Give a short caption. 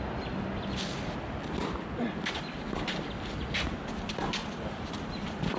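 Tennis rally.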